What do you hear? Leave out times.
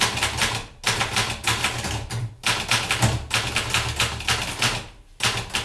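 Typewriter keys clacking in fast, even runs of keystrokes, broken by a few short pauses.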